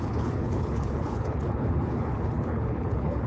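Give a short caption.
Jet airliner cabin noise in flight: a loud, steady low drone of engines and airflow, unchanging throughout.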